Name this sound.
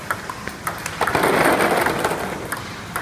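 table tennis ball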